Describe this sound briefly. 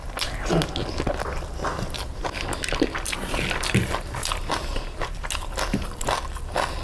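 Close-miked eating by hand: a person biting into a curried chicken leg and chewing mouthfuls of curry and rice. It is a continuous run of wet chewing and smacking with irregular sharp clicks.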